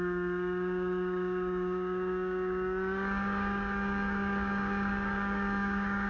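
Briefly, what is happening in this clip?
Finwing Penguin model plane's brushless electric motor and propeller running in flight, heard from on board: a steady buzzing whine over a low rumble of air on the microphone.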